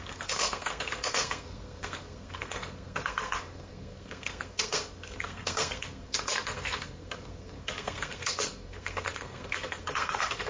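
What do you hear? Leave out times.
Typing on a computer keyboard: irregular runs of quick keystroke clicks broken by short pauses.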